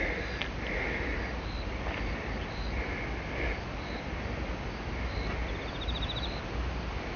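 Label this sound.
footsteps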